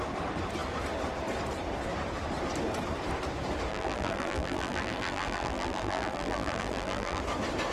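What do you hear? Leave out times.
Narrow-gauge freight train rolling, heard from an open car: a steady loud rumble with continuous clatter of steel wheels over the rail joints and the cars rattling.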